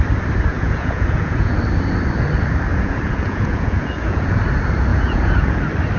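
Steady low outdoor rumble, with wind buffeting the microphone.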